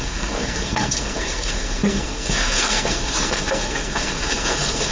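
Soft rustling of shredded paper filler in a cardboard box as a hand rummages through it, with a sharp click about a second in.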